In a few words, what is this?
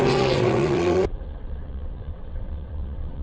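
car engine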